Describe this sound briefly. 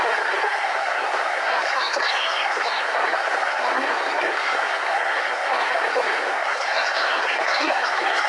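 Shallow brook flowing steadily.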